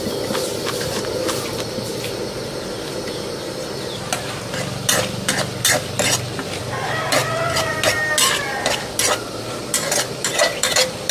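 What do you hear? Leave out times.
Hot oil sizzling steadily in a wok with lemongrass, lime leaves and chillies.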